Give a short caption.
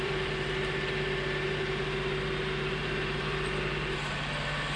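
John Deere 2032R compact tractor's three-cylinder diesel engine running steadily at constant speed.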